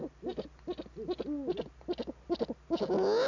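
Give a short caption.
Eurasian eagle-owl calling.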